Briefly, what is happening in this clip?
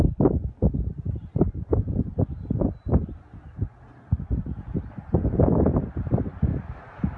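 Footsteps knocking on the wooden plank walkway of a covered bridge.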